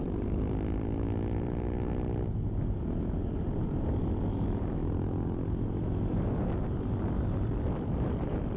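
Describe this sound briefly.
Motorcycle engine running under heavy wind buffeting on the bike-mounted microphone as the bike rides along.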